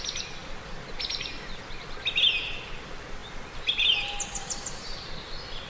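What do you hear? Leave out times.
Forest ambience: songbirds calling in short, separate trills and chirps over a steady background hiss.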